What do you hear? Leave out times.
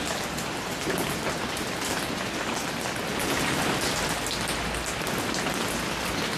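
Steady rain falling on a garden's shrubs and fallen leaves.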